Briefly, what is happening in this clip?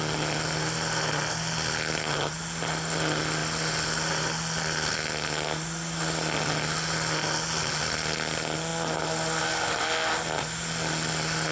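Ryobi 40V battery string trimmer running steadily with a constant whine, its line swishing irregularly as it is swung through tall centipede grass.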